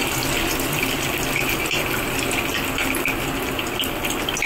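Ghee heating in a hot pan: faint, irregular little ticks and pops over a low steady hiss.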